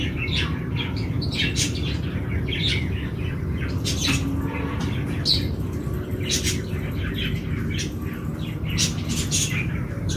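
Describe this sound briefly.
Birds chirping in many short, quick calls over a steady low rumble.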